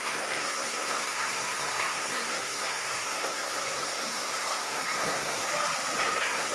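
Steady rush of water falling in thin streams down an artificial rock-wall waterfall.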